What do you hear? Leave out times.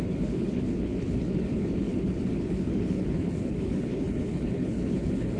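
Aircraft cabin noise in flight: a loud, steady low rumble of engines and airflow heard from inside the passenger cabin, with a faint steady hum above it.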